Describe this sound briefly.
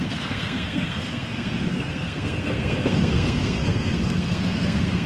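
Empty TTX double-stack well cars of a BNSF freight train rolling past close by: a loud, steady rumble of steel wheels on rail.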